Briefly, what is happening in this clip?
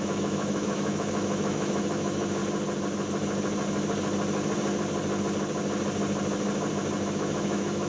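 Siemens iQ WIQ1430 front-loading washing machine in its interim spin at about 400 rpm: a steady motor whine over a low hum and vibration from the spinning drum, holding one speed throughout.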